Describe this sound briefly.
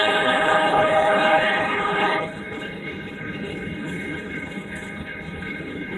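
Empty coal hopper cars rolling past on the rails with a steady rumble and clatter.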